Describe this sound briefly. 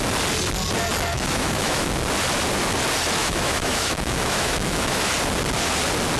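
Drum kit played hard, with a constant wash of cymbals over the drums, so loud that the recording is heavily distorted.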